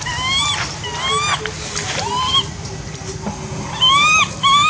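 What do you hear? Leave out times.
Baby long-tailed macaque crying in distress as an adult holds it by the tail.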